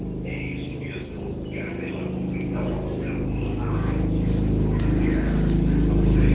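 An egg seller's truck approaching along the street: its engine hum and loudspeaker sound grow steadily louder over the second half.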